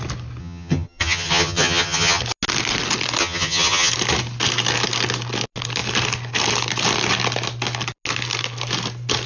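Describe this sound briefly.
Plastic snack bags crinkling as they are handled and packed into a drawer, in short bursts broken by brief gaps, over a steady low hum.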